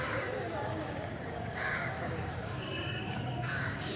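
A crow cawing three times, about two seconds apart, over faint chatter of people nearby.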